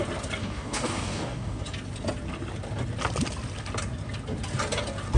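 Crawfish rattling and clicking as a mesh trap is shaken out into an aluminum sorting tray, over the low hum of the boat's idling motor. Near the end, the boat motor suddenly revs up loudly and keeps running.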